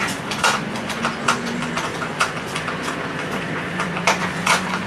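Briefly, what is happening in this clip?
Irregular clicks, taps and light knocks of hard plastic dashboard parts being handled and pressed together on a workbench, as a re-covered crash pad is test-fitted to the dash fascia.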